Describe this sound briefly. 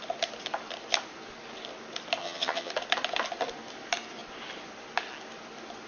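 A stirring utensil scraping and clicking against the sides and bottom of a clear cup as a glue-and-water slime base is stirred. The clicks come quickly and unevenly.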